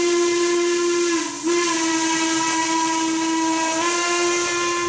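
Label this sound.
steam whistle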